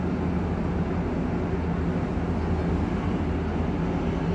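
Cabin noise inside a moving shuttle coach: the engine's steady low hum under a constant rumble of tyres on the road.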